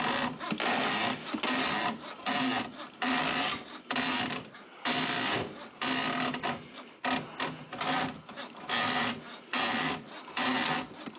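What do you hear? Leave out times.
Drum drain-cleaning machine spinning its cable into a sink drain, first in short, irregular bursts with pauses between them.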